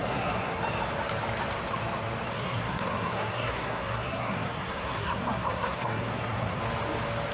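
Blue Partridge English Orpington chickens clucking a few short times, in a quick cluster a little past halfway, over a steady outdoor background.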